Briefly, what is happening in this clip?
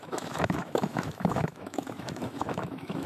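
Loaded wheelbarrow being pushed over rough ground strewn with twigs and leaves: its frame and load rattle and knock unevenly as it rolls.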